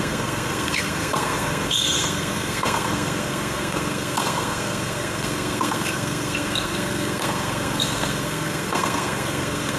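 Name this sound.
tennis racket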